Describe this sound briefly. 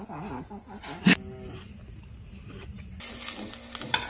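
Insects chirring steadily in the evening, with faint scattered chirps.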